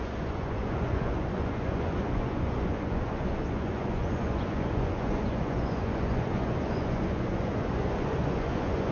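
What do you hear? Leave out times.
Steady rush of water pouring over a canal weir.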